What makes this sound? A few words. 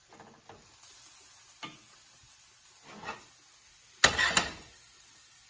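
dishes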